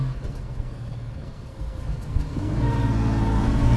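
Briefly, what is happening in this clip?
Off-road truck's engine heard from inside the cab while driving a dirt track. The engine note climbs slowly under power.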